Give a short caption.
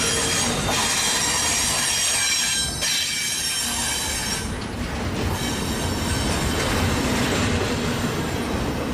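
A train rolling past close by, a steady loud rumble of wheels on rail with high-pitched wheel squeal coming and going many times.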